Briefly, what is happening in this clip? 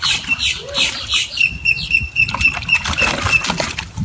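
Water sloshing and splashing as a dog wades in a shallow plastic kiddie pool.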